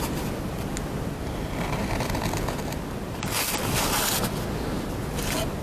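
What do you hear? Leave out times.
Pen scratching over a thin wooden board as lines are drawn along a plastic ruler: a few short strokes.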